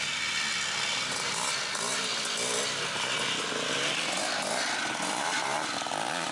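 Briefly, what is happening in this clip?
Hercules off-road motorcycle's single-rotor Sachs Wankel engine revving up and down over and over as the bike is ridden hard.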